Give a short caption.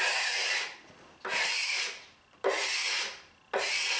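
Steel card scraper drawn across dried finish on a plywood cabinet top.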